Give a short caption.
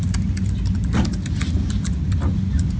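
Typing on a laptop keyboard: quick, irregular key clicks over a steady low room hum.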